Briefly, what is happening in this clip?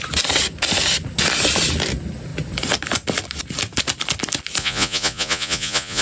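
Thin plastic packaging crinkling and crackling close to the microphone as it is handled: label backing sheets, clear plastic bags and zip-lock snack bags. The sound is a dense run of quick crackles.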